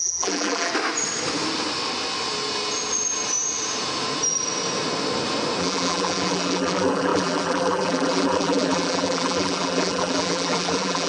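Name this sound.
truck engine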